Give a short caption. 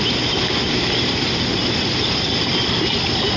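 Outdoor savanna ambience.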